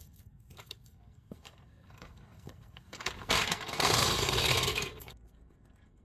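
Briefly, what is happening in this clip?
Steel floor jack dragged out from under a vehicle by its handle.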